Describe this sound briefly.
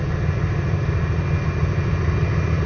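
A train's engine running, growing steadily louder as the train approaches.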